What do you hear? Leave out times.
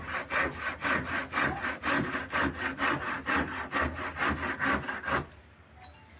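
Handsaw cutting through a wooden plank with quick, even back-and-forth strokes.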